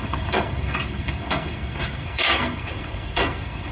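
Scattered light clicks and knocks as the metal control cover plate of a mini excavator is handled and worked up over the rubber joystick boots, the loudest knock about halfway through.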